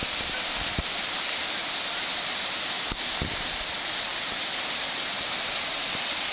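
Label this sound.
waterfall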